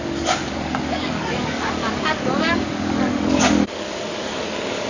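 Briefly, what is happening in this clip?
A vehicle engine running with a steady hum.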